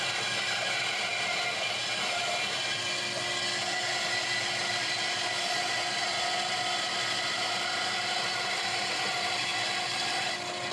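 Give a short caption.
Bandsaw running with its blade cutting through plywood and hardwood boards fed by hand: a steady motor hum under the noise of the cut.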